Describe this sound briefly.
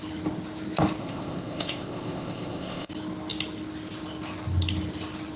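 Scattered faint clicks of computer use, mouse and keyboard, picked up by an open call microphone over a steady low hum.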